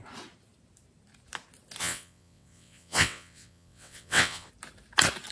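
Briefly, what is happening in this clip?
Slime being peeled from a plastic mould and squeezed and kneaded by hand, making irregular sticky pops and crackles.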